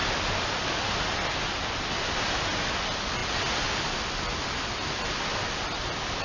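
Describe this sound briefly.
Steady, even rushing hiss on an FPV aircraft's onboard audio, with no motor whine audible.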